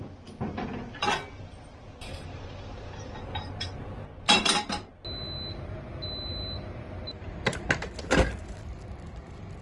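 Electric rice cooker beeping about three times on one high pitch, the signal that the rice has finished cooking. A couple of sharp clicks and a dull thump follow as its lid is released and springs open. Earlier come a few knocks and clatters of kitchenware being handled.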